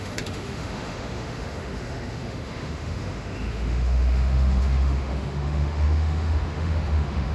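Traffic ambience on a wet city street: a steady hiss of tyres and distant traffic. About halfway through, a louder low rumble swells and lasts a few seconds.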